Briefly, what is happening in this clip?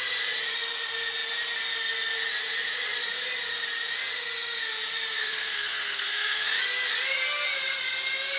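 Eachine E011 tiny-whoop micro quadcopter in flight: its small motors and ducted propellers make a steady high-pitched whine that wavers up and down in pitch now and then as the throttle changes.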